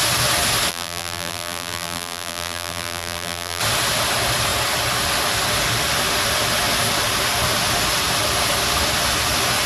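Small wild mushrooms sizzling and steaming in a wok, a steady hiss. A short click comes near the end, after which the sizzle is a little quieter.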